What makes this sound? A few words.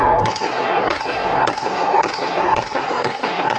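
pistol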